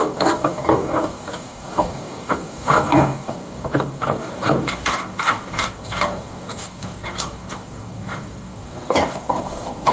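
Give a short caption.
Steel parts of a homemade pipe rust-removal machine being assembled by hand: scattered clicks, knocks and light metal clatter as a clamp plate is set in place and a threaded knob is turned.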